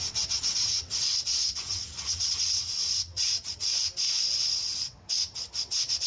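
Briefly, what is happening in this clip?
Compressed-air blow gun hissing in many rapid short blasts at a car air-conditioning high-side service fitting.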